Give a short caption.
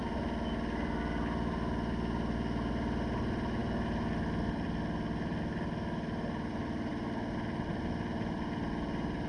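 Bristol 30 sailboat's auxiliary engine running at a steady speed as the boat motors along, a constant even drone.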